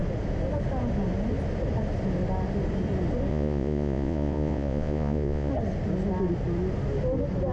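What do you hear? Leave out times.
Steady low rumble of a Boeing 787's cabin on the ground, heard from a window seat.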